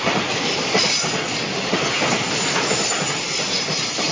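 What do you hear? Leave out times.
Container wagons of an electric-hauled freight train rolling past, their wheels clattering over rail joints with a faint high wheel squeal now and then.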